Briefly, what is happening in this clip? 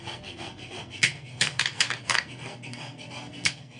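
Sheet-steel brick molds being handled and fitted together, giving irregular sharp metallic clanks and clinks, in clusters throughout.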